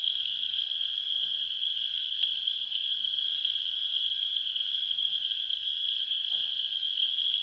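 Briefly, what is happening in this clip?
Dense spring chorus of frogs calling, a steady high-pitched ringing with no breaks.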